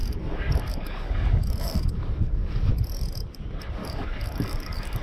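Spinning fishing reel clicking and whirring in short repeated bursts while a hooked fish is played on a bent rod, with a single knock about halfway through.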